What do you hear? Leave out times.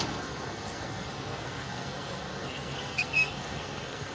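Alexandria tram car rolling slowly past with a steady low rumble.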